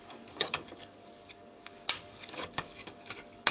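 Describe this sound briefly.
Pincers clicking, snapping and scraping on the metal bracket and solder joints of a circuit-board transformer as it is levered off the board.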